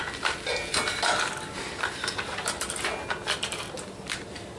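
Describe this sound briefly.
Irregular light clicks and knocks of trophies being picked up and set down on a pool table, with papers handled among them.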